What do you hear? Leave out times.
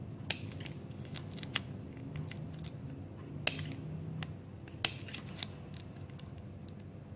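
Small spring-loaded thread snips cutting through plastic drinking straws.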